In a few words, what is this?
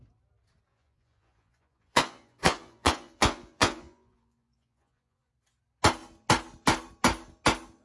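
gunfire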